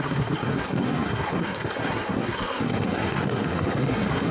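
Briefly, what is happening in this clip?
Wind buffeting the camera's microphone outdoors over open water.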